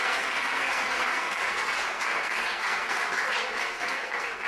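Audience applauding with steady clapping that dies down near the end.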